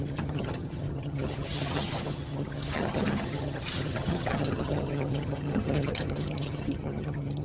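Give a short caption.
A boat engine running as a steady low hum, with scattered sharp clicks and knocks around a small aluminium boat.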